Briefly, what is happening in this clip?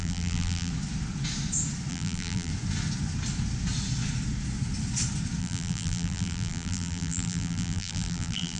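Low, steady rumbling ambience inside a grocery store, with faint scattered clicks and knocks.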